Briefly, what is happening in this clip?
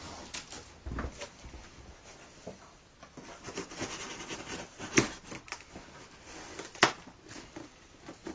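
Packing tape on a cardboard shipping box being slit and torn open with a screwdriver: irregular scrapes, clicks and tearing.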